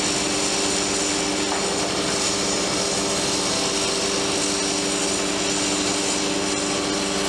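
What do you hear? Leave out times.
Palfinger PK32080 articulating truck crane's hydraulic system running under the truck's engine power as the boom is raised and folded up: a loud, steady machine hum with a whine in it. The tone changes slightly a couple of times, and there are two faint clicks.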